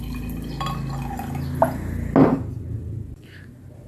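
Water poured from a tall glass into a stemless wine glass holding a spoonful of powdered collagen drink: a steady pour of about two seconds, then one sharp clink of glass.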